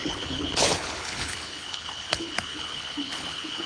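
Honey mushroom stems snapping with a few small, sharp clicks as they are torn off by hand, after a brief rustle of handling.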